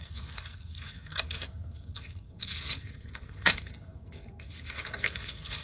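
Leafy eucalyptus stems rustling and scraping against cardboard and elastic bands as they are threaded under and over the bands, in short spells of rustling with scattered small clicks and one sharper click about two-thirds through.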